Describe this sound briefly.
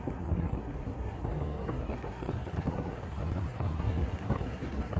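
Wind buffeting a phone microphone held out of the window of a moving van, a steady loud rumble and hiss mixed with road noise.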